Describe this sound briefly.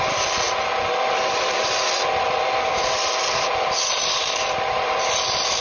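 Wood lathe running with a steady hum while a turning chisel scrapes and cuts the spinning wooden spindle in repeated passes. The chisel is a new, not yet sharpened blade made from the steel of a Mitsubishi L300 coil spring.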